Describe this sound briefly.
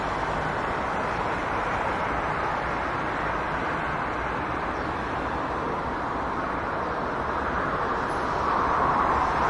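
City street traffic ambience.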